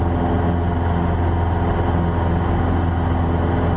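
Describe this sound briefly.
Cessna 150's Continental O-200 four-cylinder engine at full takeoff power, a steady drone heard inside the cabin through the takeoff roll and climb-out.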